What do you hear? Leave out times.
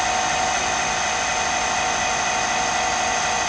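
Air Lift air-suspension compressor running with a steady high whine as it inflates the truck's rear airbags toward a 25 psi setting.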